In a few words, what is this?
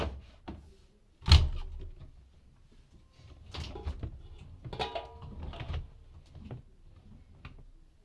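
washing machine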